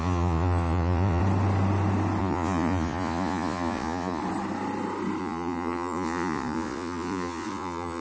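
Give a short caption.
Railway track tamping machine running: a steady low engine drone with mechanical and hydraulic noise from the tamping gear.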